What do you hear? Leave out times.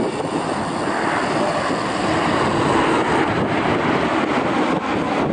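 Boeing 737 MAX airliner's CFM LEAP-1B jet engines at approach power as it passes low on final approach with gear down.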